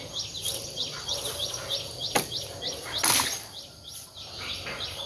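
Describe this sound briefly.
Machete chopping into bamboo low at its base.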